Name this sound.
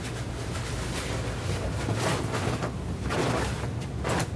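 footsteps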